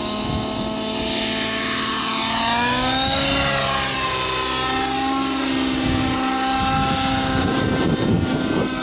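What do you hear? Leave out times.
Nitro glow engine and rotor of a Thunder Tiger Raptor 90 G4 RC helicopter running, the engine note rising and falling with throttle.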